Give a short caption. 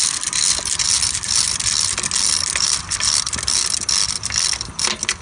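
Plastic bead chain clattering as it is pulled by hand up out of an upright pipe.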